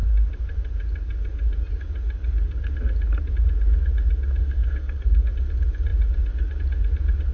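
Bicycle freewheel hub clicking in a rapid, even run while the bike coasts, over a steady low rumble of wind and road noise on the moving camera.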